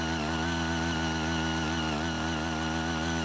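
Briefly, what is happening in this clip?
Engine of a CY80 mini power tiller running steadily at working speed while its rotary tines churn through weeds and soil.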